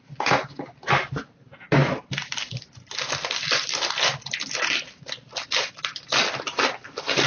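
Foil trading-card pack wrapper being crinkled and torn open by hand: irregular sharp crackles, densest around the middle.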